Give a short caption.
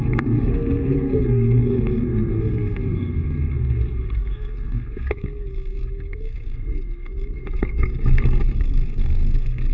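Riding noise on a Xiaomi M365 Pro electric scooter in city traffic: a steady rumble of wind and road noise.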